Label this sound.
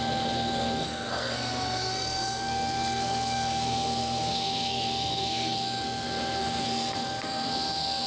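table saw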